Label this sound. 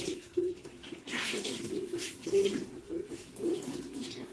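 water tap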